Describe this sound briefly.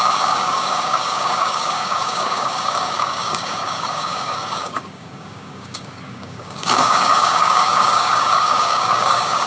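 Cake-decorating turntable (lazy susan) spinning under a painted canvas, its bearing whirring steadily.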